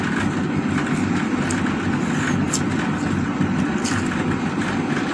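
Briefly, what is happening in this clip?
Steady low background rumble.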